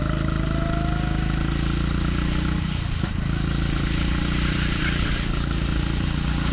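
Rimo kart's engine running at steady high revs, heard from on board, with a brief dip in the engine note just under halfway through.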